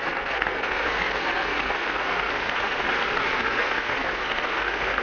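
Audience applauding steadily, a dense even clapping with no break.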